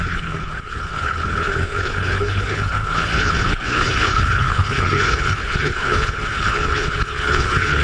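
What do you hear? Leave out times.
A 270cc go-kart engine heard onboard at racing speed, its revs repeatedly falling and rising again as the kart goes through the corners.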